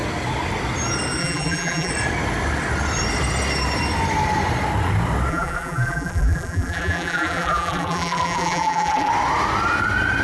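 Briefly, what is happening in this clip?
Emergency vehicle siren over traffic noise.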